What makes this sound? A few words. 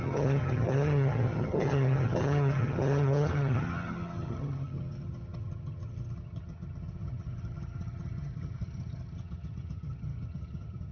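snowmobile engine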